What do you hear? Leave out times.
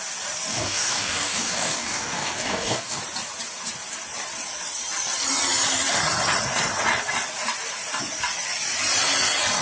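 Toy train running on a plastic track laid on a hard floor: a steady hissing rattle full of small clicks.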